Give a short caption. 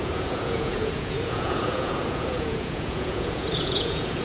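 Woodland birdsong.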